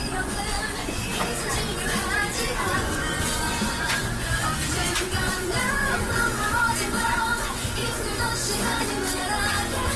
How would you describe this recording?
Standing in the cookware and personal hygiene aisle in J Mart Supermarket